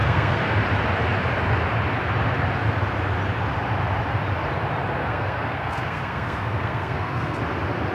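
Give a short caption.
Jet airliner engines.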